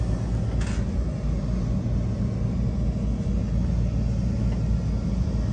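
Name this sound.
rumble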